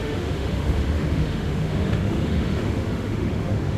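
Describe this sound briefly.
Low, steady rumble of city street traffic, with people talking in the background.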